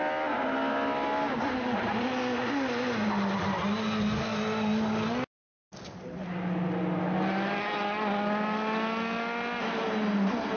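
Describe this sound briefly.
Citroën DS3 rally car engine at full throttle, revs climbing and dropping through a run of gearshifts as it brakes and accelerates along the stage.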